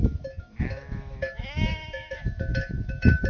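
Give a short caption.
A flock of sheep bleating repeatedly, several animals calling in turn, some deep and some higher-pitched, against bursts of low rumble.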